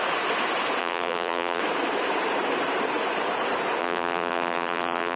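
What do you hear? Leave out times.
Car tyre driving through shallow floodwater over a road: a steady splashing hiss of water thrown up by the wheel.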